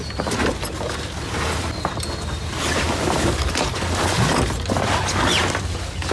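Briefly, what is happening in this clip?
Gear bags being handled and unpacked.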